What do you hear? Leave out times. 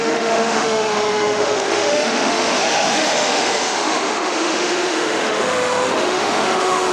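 Street stock race cars running hard around an oval. Several engines sound at once, rising and falling in pitch as the cars speed up and pass.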